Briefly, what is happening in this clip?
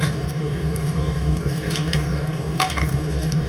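Whole spices, bay leaves and star anise, sizzling in hot ghee in a steel pot, with a few sharp clicks as more spices are dropped in.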